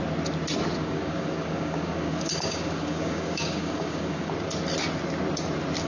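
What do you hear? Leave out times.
Metal tongs clinking and scraping against a metal stockpot as chicken carcass pieces and thyme are lifted out of hot stock. The sharp, irregular clinks sit over a steady hum.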